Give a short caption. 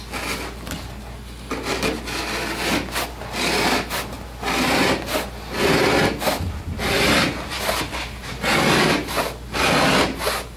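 Hands rubbing and pressing a hardboard drawer bottom down onto a sheet of felt.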